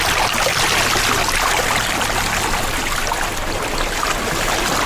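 Water splashing and sloshing in a busy run of small, irregular splashes, as a person wades into spring water.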